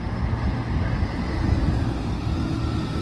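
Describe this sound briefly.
Cars rolling slowly past, a steady low engine and exhaust rumble with no single loud pass.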